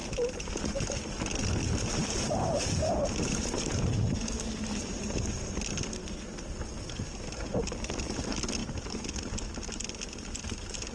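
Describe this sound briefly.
Mountain bike riding along a leaf-covered dirt trail: tyres rolling over dirt and dry leaves, with scattered clicks and rattles from the bike.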